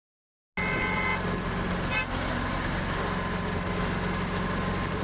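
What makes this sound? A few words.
road traffic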